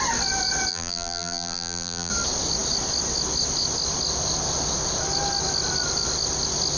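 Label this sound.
rooster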